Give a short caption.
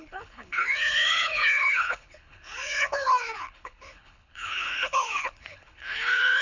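A baby crying in four loud, long wails that rise and fall in pitch, with short breaks for breath between them, upset at having its face rubbed with cream.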